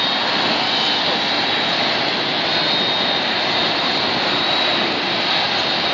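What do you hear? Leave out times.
Jet airliner engines running steadily on the apron.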